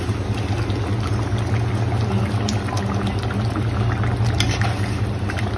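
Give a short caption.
Thick curry bubbling at a simmer in a clay pot, with scattered small pops and a steady low hum underneath.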